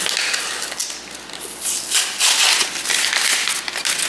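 Plastic solder package crinkling and rustling as it is handled and opened. It comes in irregular bursts with small sharp clicks, busiest in the second half.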